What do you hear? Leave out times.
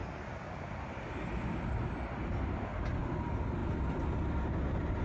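City street traffic.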